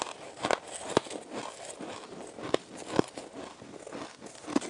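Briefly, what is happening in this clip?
Close-up crunching and chewing of frosty shaved-ice chunks: a dense run of crisp crackles.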